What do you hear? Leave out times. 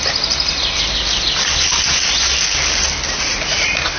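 Branches of a dense conifer shrub rustling and crackling in quick, irregular snaps as a small miniature pinscher pushes about inside it. A bird chirps faintly a few times.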